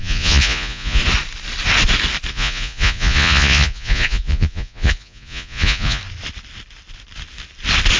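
Irregular rustling and crackling close against the camera's microphone, as fur or snow rubs over the camera housing, with a few sharp knocks; the loudest stretch is about three to three and a half seconds in, with a sharp knock about five seconds in.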